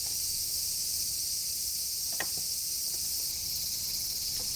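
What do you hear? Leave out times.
A steady high-pitched chorus of insects, with occasional light clicks and knocks.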